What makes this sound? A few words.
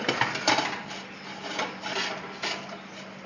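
baking pan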